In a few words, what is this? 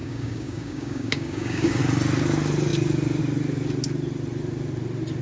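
engine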